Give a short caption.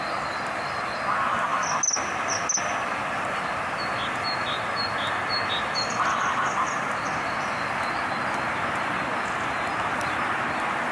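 Wild birds calling over a steady outdoor hiss.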